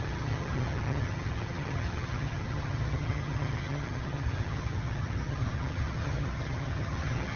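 Low, steady engine drone of a houseboat under way, with a hiss of water and air over it.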